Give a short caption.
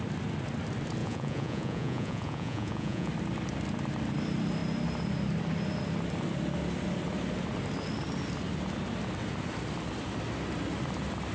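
Steady road traffic noise from cars and other vehicles passing on a busy road.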